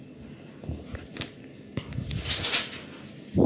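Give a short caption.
Pen scratching across sketchbook paper in short, separate drawing strokes, with a few dull knocks in between.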